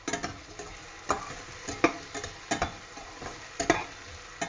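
Diced potatoes frying in oil in a stainless steel kadai with a steady sizzle, while a flat steel spatula scrapes and knocks against the pan roughly once a second as they are stirred.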